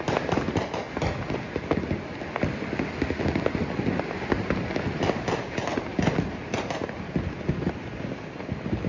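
Many fireworks and firecrackers going off at once across a neighbourhood: a dense, unbroken crackle of pops and bangs, with a cluster of sharper, louder bangs a little past the middle.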